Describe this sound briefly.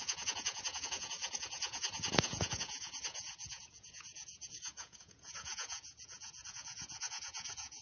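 Quick back-and-forth rubbing of a pencil or pastel on drawing paper, shading a coloured area.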